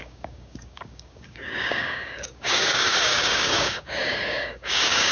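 A woman breathing heavily through pursed lips, starting about a second in: four breaths, two short and two longer ones blown out, as she copes with the pain of a freshly scalded leg.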